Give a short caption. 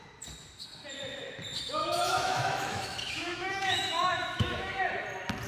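Basketball game in an echoing gym: a ball bouncing on the hardwood court amid players' shouts.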